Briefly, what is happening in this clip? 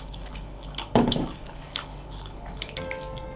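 Eating sounds from grilled ribs being picked apart by hand: scattered small clicks and crackles as meat is pulled from the bones, paper wrappers rustling, and chewing.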